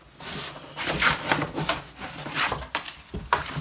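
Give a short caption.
A dog tearing and chewing at a cardboard box: many short, irregular crackles, rips and scrapes of cardboard under its paws and teeth.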